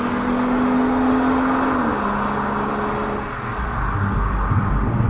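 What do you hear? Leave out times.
BMW 7 Series G12's B58 turbocharged inline-six running through an H.DRIVE titanium valved exhaust as the car drives past at speed.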